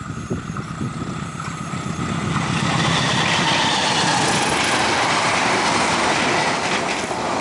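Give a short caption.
Kaligung passenger train, a diesel-locomotive-hauled rake of coaches, passing close at speed.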